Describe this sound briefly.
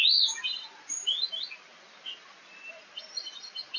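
Oriental magpie-robin (kacer) singing.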